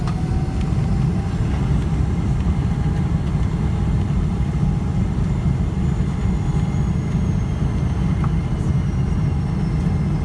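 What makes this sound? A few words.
jet engine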